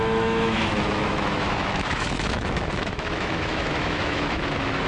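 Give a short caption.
Motorcycle engine running hard at track speed, heard from onboard with wind rushing over the microphone.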